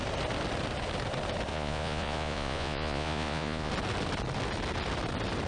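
A steady rushing rumble with no distinct events.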